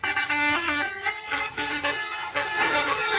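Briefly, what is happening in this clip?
Tour buses' multi-tone 'basuri' telolet air horns playing tunes: loud runs of steady notes that step from pitch to pitch, several horns overlapping.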